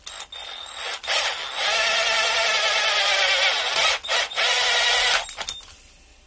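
Cordless drill-driver driving a screw into a 3D-printed lever arm: a few short trigger bursts, then a steady run with a whine of several seconds that stops about five and a half seconds in.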